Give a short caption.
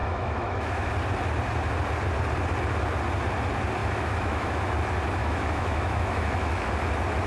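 Hitachi diesel-electric locomotive running with a steady low engine drone as it creeps at walking pace toward a passenger carriage to couple on, growing slightly louder as it comes closer.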